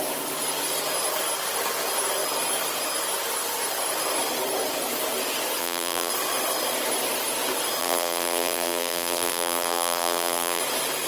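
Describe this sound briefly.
Dyson DC18 Slim upright vacuum cleaner running steadily with its brush roll spinning: a constant rush of air under a thin, high, steady whine.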